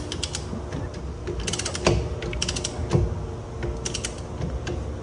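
Socket wrench ratcheting in about four short bursts of quick clicks as a 14 mm banjo bolt on the brake hose of a rear disc-brake caliper is tightened.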